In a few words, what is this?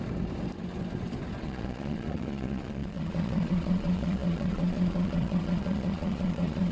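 boat engine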